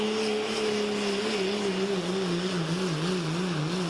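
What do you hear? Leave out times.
Diesel engine of a Dodge Ram pickup pulling truck at full throttle dragging a weight sled: the engine note climbs as it launches.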